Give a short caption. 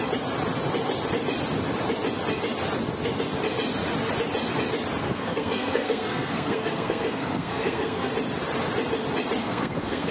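Passenger coaches of the Howrah–Patna Janshatabdi express passing at about 130 km/h through a station without stopping: a loud, steady rush and rumble of the coaches and their wheels on the rails.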